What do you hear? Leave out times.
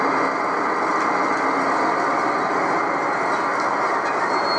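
HO-scale model train running on the layout: a steady rolling noise with long, high squealing tones as a model diesel locomotive hauls a string of tank wagons round a curve.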